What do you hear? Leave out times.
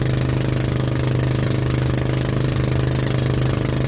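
Towing motorboat's engine running steadily at speed under a constant rush of wind and water.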